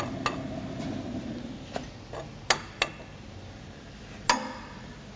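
A breaker bar with a steel cheater pipe clanking against the socket and frame as it is worked onto a seized nut. There are several sharp metallic clanks with a short ring, the loudest about four seconds in.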